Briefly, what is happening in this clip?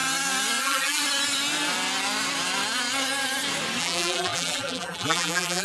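Several 5th-scale RC off-road trucks' small two-stroke gas engines revving up and down out of step with one another as they race.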